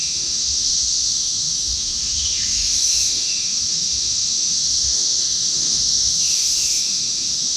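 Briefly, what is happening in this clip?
Insects buzzing steadily in a high, even band, with a few faint short falling chirps.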